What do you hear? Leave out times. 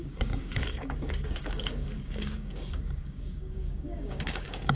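Fabric and fur rustling with scattered soft clicks and knocks as a hand strokes a ginger cat lying on a lap against a jacket.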